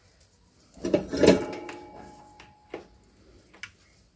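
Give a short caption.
Hand handling of a circuit board inside a plastic stabilizer case: scattered light clicks and scrapes as a capacitor is fitted.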